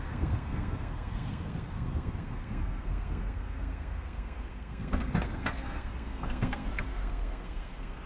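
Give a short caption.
Diesel double-decker buses running at a bus station, a steady low engine rumble throughout.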